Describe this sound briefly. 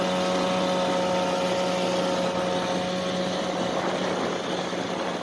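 Boat's outboard motor running at a steady speed, a constant-pitched engine hum that drives the boat along the river.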